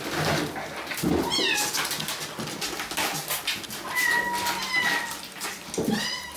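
Bengal kittens mewing: high-pitched mews about one and a half seconds in and again near the end, with two short, flatter squeaky mews in between. Scattered clicks and scratches run throughout.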